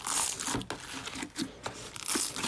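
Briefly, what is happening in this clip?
Slime being squeezed, pressed and poked by hand, making repeated sticky popping and crackling, broken by two short gaps where the clips change.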